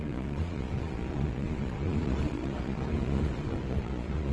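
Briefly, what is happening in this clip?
An R142 subway car running at speed on elevated track, heard from inside the car: a steady rumble of steel wheels on the rails with some clatter.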